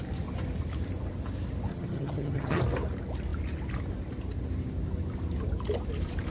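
A steady low rumble, with a few light clicks and a knock about two and a half seconds in as a fishing rod and line are handled.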